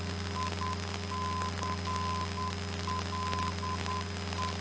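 A Cessna 172N's four-cylinder engine drones steadily, heard through the cockpit headset intercom. Over it, a high tone beeps on and off in short and long beeps like Morse code, typical of a radio navigation beacon's identifier.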